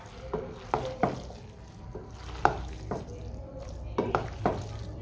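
Spatula stirring and tossing spaghetti in a non-stick frying pan: irregular clacks and scrapes against the pan, about a dozen in all, over a faint sizzle from the hot pan.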